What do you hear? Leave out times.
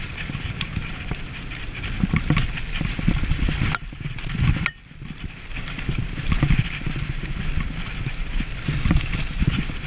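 Mountain bike riding fast over a dirt forest track: a continuous rumble and rattle from the tyres and bike jolting over bumps.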